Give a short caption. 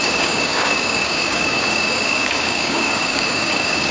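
Steady night-time insect chorus: a continuous high-pitched ringing drone over a soft hiss, with a few faint ticks.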